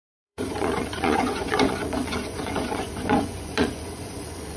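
A plastic spoon stirring thin flour-and-egg batter in a bowl: irregular wet scraping with a few sharp knocks of the spoon against the bowl, the last two the loudest. It then settles to a faint steady hiss.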